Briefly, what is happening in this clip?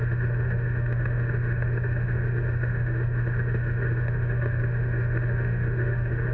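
Small metal lathe running steadily with its chuck spinning, a constant motor and gear hum with a strong low tone and no change in speed.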